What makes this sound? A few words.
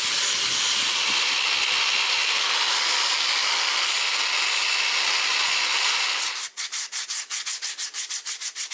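sanding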